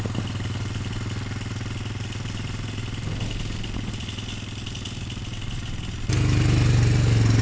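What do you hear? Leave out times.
Four-wheeler (ATV) engine running steadily while it drags a log across grass on a tow rope.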